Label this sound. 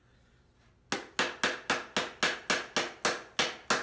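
wood tapping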